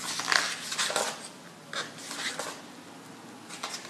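Paper pages of a hardback book being turned and smoothed by hand: several short, soft paper rustles.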